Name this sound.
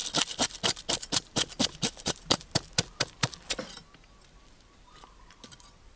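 knife scaling fish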